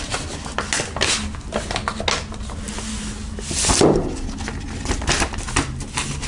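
Handling of a vinyl record's paper inner sleeve and cardboard gatefold cover: scattered light taps, clicks and paper rustles, with a louder swish of paper about three and a half seconds in.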